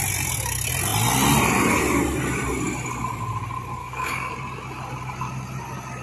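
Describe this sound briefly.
Diesel engines of a Mahindra tractor and a JCB 3DX backhoe loader working under load as the tractor drags a loaded trolley through deep mud.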